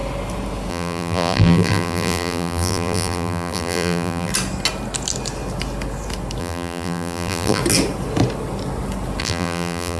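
Sharp little clicks and taps of Lego plastic parts being handled, pressed together and set down on a table: one loud snap about a second in, a few light ticks in the middle and another cluster about seven and a half seconds in.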